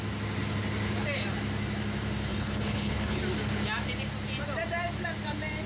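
A boat's engine running steadily, a constant low drone under the deck, with voices over it.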